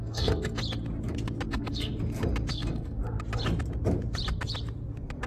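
Small birds chirping outdoors, short high chirps repeating every half second or so, over a steady low hum and a scatter of small clicks.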